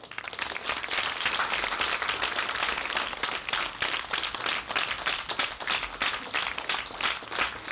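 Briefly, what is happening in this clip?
Theatre audience applauding: a few scattered claps.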